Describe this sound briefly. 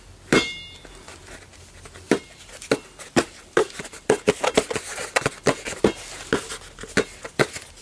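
Hands slapping, catching and handling a basketball: a long run of sharp, irregular pats and smacks of palms on the ball, a few with a short ring. Late on there is a denser flurry of quick touches.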